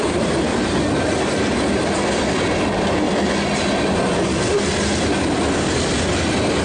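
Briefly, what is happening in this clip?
Freight train of covered hopper cars and tank cars rolling past close by: steel wheels running on the rails in a steady, loud, unbroken noise.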